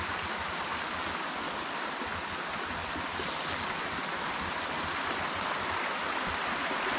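A creek running steadily, an even rushing of water.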